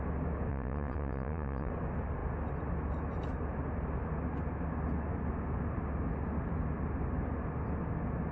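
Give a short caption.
Steady cabin noise of an Airbus A320 in flight, heard from a window seat beside the engine: an even rush of engines and airflow over a deep low hum, unchanging throughout.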